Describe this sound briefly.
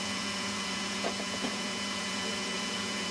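Metal lathe switched on and running steadily, a strong motor hum with a whine over it, while a 3/8-inch three-flute end mill is fed into the spinning piston blank.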